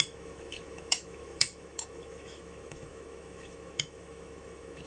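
A handful of light, sharp clicks and taps, about five spread over a few seconds, as a stemmed glass dessert bowl is gripped and shifted by hand.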